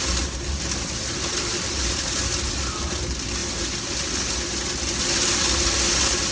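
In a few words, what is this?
hail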